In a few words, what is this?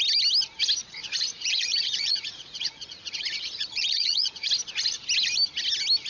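duck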